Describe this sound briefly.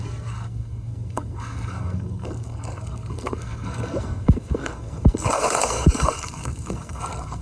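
A hooked bluefish thrashing and splashing at the surface beside a boat.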